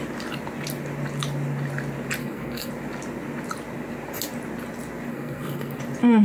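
A person biting and chewing fried scrapple close to the microphone, with small scattered mouth and fork clicks. There is a short voiced sound near the end.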